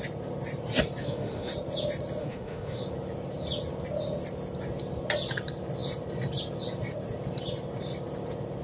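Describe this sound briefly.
Small birds chirping over and over in short high notes.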